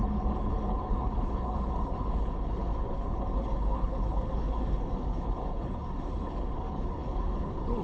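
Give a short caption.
Steady road and engine rumble of a car driving along, heard from inside the cabin.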